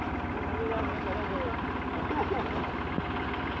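Tractor diesel engine idling steadily, with faint voices over it and a single sharp click about three seconds in.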